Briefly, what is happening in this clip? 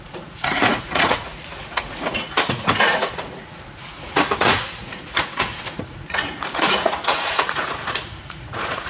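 Irregular metallic clinks, clicks and knocks of hand tools on car exhaust hardware: sockets and wrenches knocking against metal as fittings are worked on.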